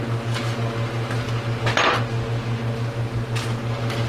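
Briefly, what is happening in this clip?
Hand tools and metal engine parts clinking and clanking now and then during an ATV engine teardown.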